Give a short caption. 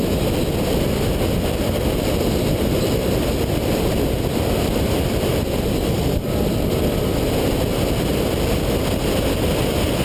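A car driving at speed through an autocross course, heard through a hood-mounted camera's microphone: a steady rush of wind buffeting the microphone, with engine and road noise underneath.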